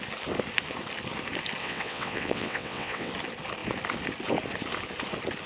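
Bicycle tyres rolling over a gravel road: a steady crunching hiss full of small irregular crackles and ticks from stones under the tyres, with a couple of sharper ticks about one and a half seconds in.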